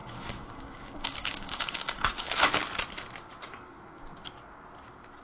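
Trading cards being handled with a crinkling, crackling rustle. It is loudest about one and a half to two and a half seconds in, then drops to lighter, scattered rustles.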